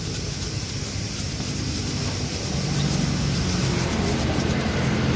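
An engine hums steadily and grows louder over the second half, over the scratchy rasp of a brass wire brush scrubbing a dirty motorcycle crankcase.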